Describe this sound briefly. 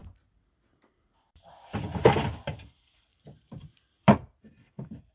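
Irregular wooden knocks and thunks from timber battens and OSB boards being handled and set down.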